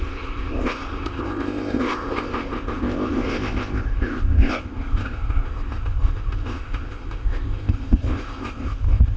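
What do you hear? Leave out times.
Dirt bike engine revving up and down as the rider works the throttle along rough single-track.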